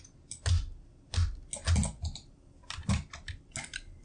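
Computer keyboard keys and mouse clicking in a string of irregular sharp taps, a handful over a few seconds, some with a slight thud.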